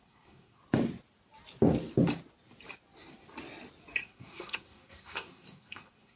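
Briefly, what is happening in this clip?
A person biting into and chewing a slice of thin-crust meat pizza.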